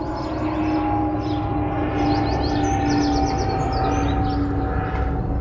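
Birds chirping and singing in outdoor ambience, over a steady drone that slowly sinks in pitch and a low rumble.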